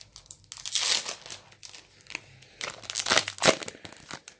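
Foil wrapper of a Pokémon Burning Shadows booster pack crinkling and tearing as it is ripped open by hand, in bursts, the loudest about a second in and about three and a half seconds in.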